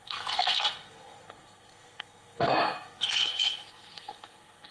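Steel ladle clinking and clanking against a stainless steel vessel while stirring thin dosa batter, in a few separate knocks with a sharp clank a little past halfway. A short splash of water being poured into the batter comes near the start.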